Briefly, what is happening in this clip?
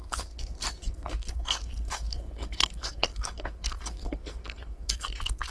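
Close-up crunching and chewing: a person biting into a crisp, crumb-topped round pastry, with many small crackles throughout over a steady low hum.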